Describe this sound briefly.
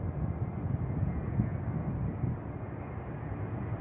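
Boeing 737-200's Pratt & Whitney JT8D low-bypass turbofans at takeoff power as the jet rolls down the runway, passes and climbs away.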